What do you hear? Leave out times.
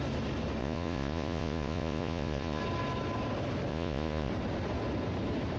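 Freight train passing.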